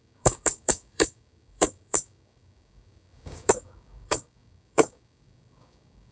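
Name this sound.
clicks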